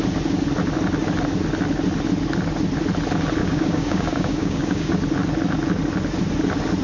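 A car ferry's engines running at a steady cruising drone while the ship is underway, heard from the open upper deck.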